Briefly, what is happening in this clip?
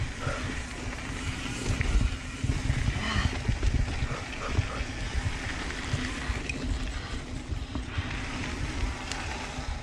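Santa Cruz Tallboy mountain bike ridden fast down a dirt singletrack: wind buffeting the camera microphone over tyre and trail noise, an uneven low rumble that rises and falls.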